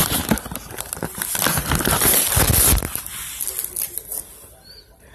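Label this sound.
plastic wrapper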